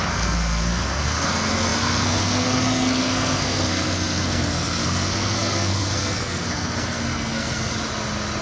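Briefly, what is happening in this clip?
Ashok Leyland tipper truck's diesel engine running as the mud-laden truck drives off.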